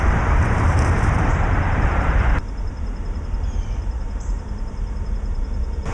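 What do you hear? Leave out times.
Outdoor background noise.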